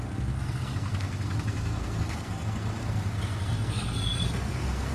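Auto-rickshaw engine running with a steady low rumble as the three-wheeler drives through street traffic, heard from inside the open passenger cabin.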